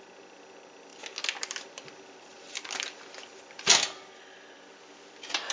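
A butter stick's paper wrapper crinkling in short spells as pats of butter are broken off and dotted over a dessert in a glass baking dish, with one sharp knock about three and a half seconds in.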